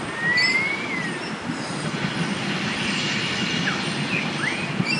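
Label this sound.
bird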